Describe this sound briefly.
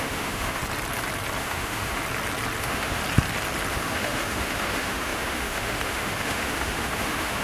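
Fusilli tuna pasta with tomato sizzling in a stainless steel pan: a steady crackling hiss with a few sharp pops.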